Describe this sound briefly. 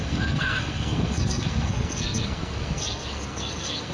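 The RC Extra 300S's motor and propeller whining in flight.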